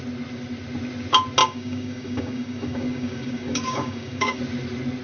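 Metal ladle stirring thick mutton masala in an aluminium pressure cooker, knocking against the pot with sharp clinks that ring briefly, twice about one and a half seconds in and again around four seconds in. A steady hum from the kitchen exhaust fan runs underneath.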